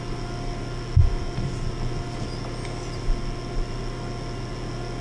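Steady electrical hum from the recording setup, with one sharp low thump about half a second in and a couple of fainter low bumps later.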